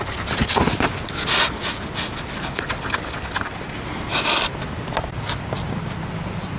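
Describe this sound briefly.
Grip wax rubbed onto the base of a cross-country ski by hand.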